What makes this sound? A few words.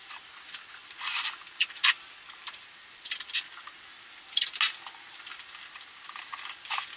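tape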